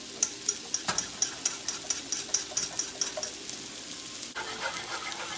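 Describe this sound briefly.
Wire whisk beating gravy in a metal saucepan.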